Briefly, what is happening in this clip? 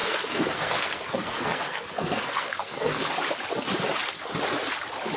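Footsteps wading through a shallow muddy creek, with irregular splashing and sloshing of water.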